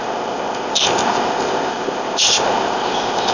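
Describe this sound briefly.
Close mouth sounds of a person eating noodles in black bean sauce: irregular wet slurps and lip smacks with chewing between.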